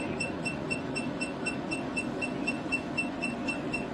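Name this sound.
laser machine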